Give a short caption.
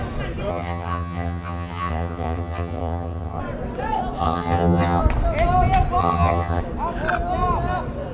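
Indistinct chatter of several voices overlapping at a youth baseball field, with scattered sharp clicks.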